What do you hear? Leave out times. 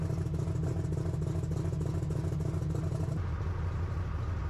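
A John Deere superstock pulling tractor's diesel engine running steadily at idle, ready for a pull.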